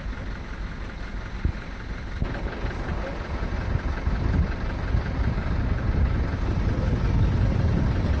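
Low steady rumble of an idling vehicle engine, growing slightly louder, with two sharp knocks close together about two seconds in.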